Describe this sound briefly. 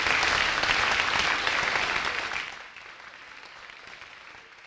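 Audience applauding steadily.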